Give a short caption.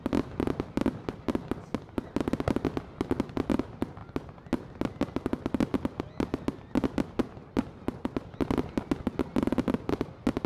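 Rapid-fire fireworks barrage.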